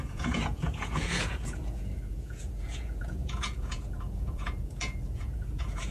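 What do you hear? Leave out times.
Gloved hands handling a thick-walled metal first aid tin: scattered light clicks and taps of metal as the hinged lid is opened and later shut.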